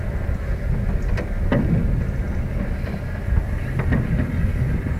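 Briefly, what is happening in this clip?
Moving cable car gondola riding along its cable: a steady low rumble with a faint hum and a few light clicks.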